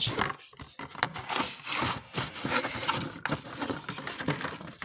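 Handling noise from paper and a board being shuffled and moved close to the microphone: rustling, scraping and light knocks.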